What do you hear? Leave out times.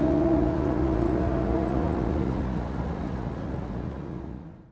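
Porsche 997.2 GT3 RS flat-six with a racing exhaust, heard from inside the cabin, accelerating hard.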